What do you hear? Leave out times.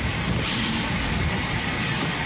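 Vertical band saw running with a steady hiss, cutting small pieces of branch wood one after another.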